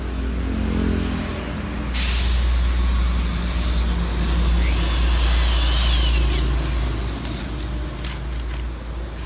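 Cordless drill run against the banner's steel frame, starting abruptly about two seconds in and running for about four seconds before stopping, over a steady low rumble.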